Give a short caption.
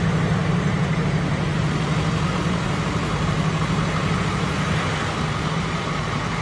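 Engines of a slow-moving line of ambulances and emergency vehicles, a steady low hum.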